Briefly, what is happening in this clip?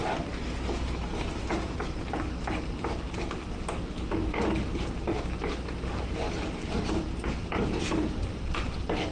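Spatula stirring a thick pepper and ricotta sauce in a frying pan: soft scraping with scattered light clicks against the pan.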